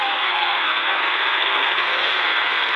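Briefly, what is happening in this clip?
Steady shortwave static from a C.Crane Skywave portable radio tuned to 5800 kHz. The pirate station's weak signal is buried in the noise, and speech comes back through it just after.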